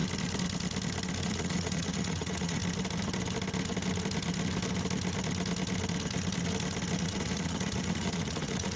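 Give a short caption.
Cold start of a McLane 20-inch reel mower's 3.5 hp Briggs & Stratton single-cylinder engine.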